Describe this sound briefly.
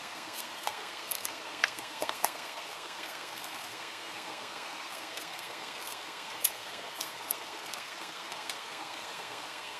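A steady rush of running stream water.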